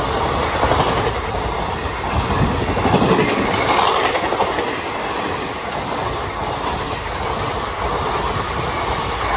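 Passenger coaches of an express train rushing past at high speed, the wheels clattering over the rails. The sound falls away near the end as the last coach goes by.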